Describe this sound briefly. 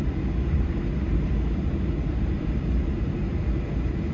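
Boeing 737-800's CFM56-7B turbofan engines running at taxi power as the airliner rolls along the taxiway, heard inside the cabin from a window seat by the wing: a steady low rumble with a faint, thin, steady whine above it.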